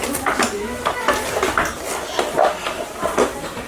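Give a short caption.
A toddler's short wordless vocal sounds mixed with a run of sharp clicks and knocks from close to the microphone.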